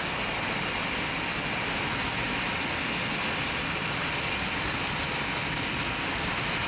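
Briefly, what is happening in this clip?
Bachmann OO gauge model locomotives (Bill and Ben) running on the track hauling a long rake of wagons: a steady hissing whir of motors and wheels on rail.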